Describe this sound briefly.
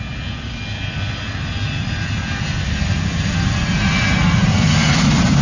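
Jet airliner taking off, its engines at takeoff power.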